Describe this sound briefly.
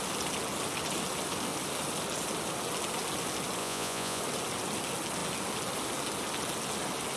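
Heavy rain falling steadily: a bright, even hiss of dense rainfall with no letup.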